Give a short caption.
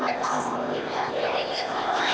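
Several people talking at once: overlapping chatter of a crowd of guests, with no one voice standing out.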